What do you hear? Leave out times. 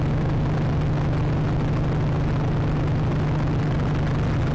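Suzuki M109R (VZR 1800R) 1783 cc V-twin engine running at a steady motorway cruise, a constant low drone with no change in revs, under a heavy rush of wind and road noise.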